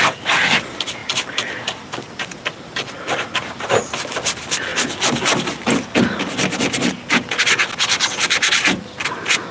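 A paintbrush scraping and tapping in a plastic tub of paint: a run of short, irregular scrapes and clicks, thickest about six and a half to eight and a half seconds in.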